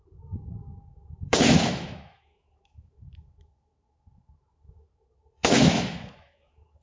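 Two shots from an Egyptian Hakim semi-automatic rifle in 7.92x57 (8mm Mauser), firing steel-case ammunition, about four seconds apart; each is a sharp crack that trails off over about a second.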